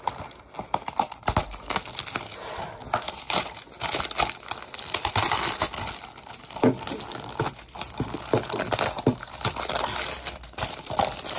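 Clear plastic shrink wrap being torn and peeled off a DVD case, crinkling and crackling with many scattered sharp clicks.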